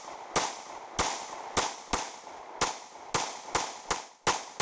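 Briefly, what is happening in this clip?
After a single sharp click.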